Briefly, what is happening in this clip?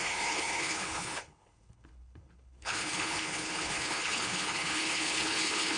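Cordless drill running in three long runs as it bores into a rotted wooden rafter, with short pauses between the runs.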